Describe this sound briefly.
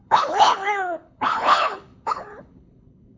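French bulldog puppy howl-barking: three short yowls that bend up and down in pitch, the last one clipped.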